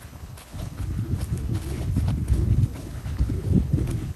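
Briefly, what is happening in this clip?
Footsteps on dry, loose, freshly sown topsoil, an uneven run of soft low thuds with a few sharper knocks.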